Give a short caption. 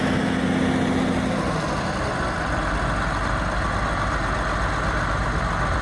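Belarus 1221 tractor's six-cylinder diesel engine running at high revs.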